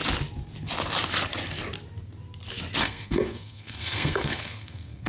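Paper and foam packing wrap rustling and crinkling as it is pulled off a new leather handbag, in irregular bursts with a few sharper ones.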